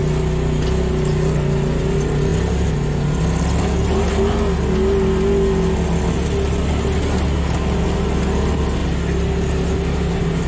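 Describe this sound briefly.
Polaris RZR side-by-side's engine, heard from inside the cab, running steadily under way, its pitch rising and dipping a little with the throttle.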